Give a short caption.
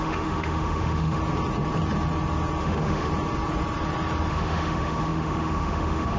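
A steady hum made of several constant tones.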